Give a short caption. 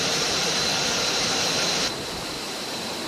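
Steady jet engine noise on a flight line, with a thin high whine over it.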